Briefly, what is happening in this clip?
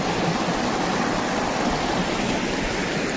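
Shallow rocky stream running over stones, water rippling and splashing through small cascades in a steady rush.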